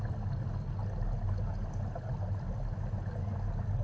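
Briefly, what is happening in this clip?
Aeration bubbles streaming up through a fish tank, heard from underwater: a steady, low rush of bubbling with a few faint ticks.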